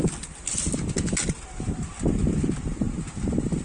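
Plastic blister pack on a toy car's card being handled and cut open: irregular knocks, rustles and scrapes of plastic and card, with a sharp click about one and a half seconds in.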